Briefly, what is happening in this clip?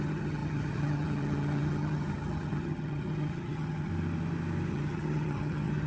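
Demag H185 hydraulic mining shovel's diesel engine running loud and steady while it digs and swings.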